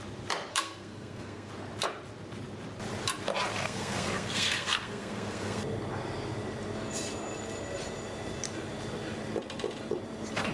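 Stainless steel bowl and stockpot clinking and knocking as minced beef is handled and tipped into the pot, with a stretch of scraping around the middle. A steady hum comes in about halfway through.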